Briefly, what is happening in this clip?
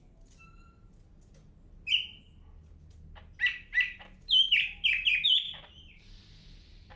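Caged male yellow-crowned leafbird (cucak hijau, the 'Medan' type) singing loudly and vigorously.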